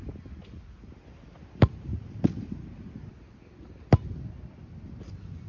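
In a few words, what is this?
soccer ball kick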